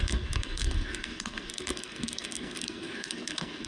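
Knife blade worked along the joint between wooden jataí hive modules, cutting through the sticky propolis seal and the acetate sheet: irregular crackling and sharp ticking clicks.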